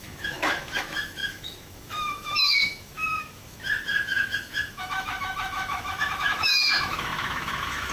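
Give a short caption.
Roller canaries singing: scattered short chirps.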